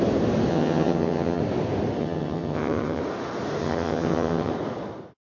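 Sea surf with wind blowing across the microphone: a steady rush of noise that cuts off suddenly near the end.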